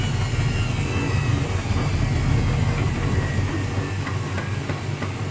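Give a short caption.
Luxor WM 1042 front-loading washing machine in an unbalanced spin.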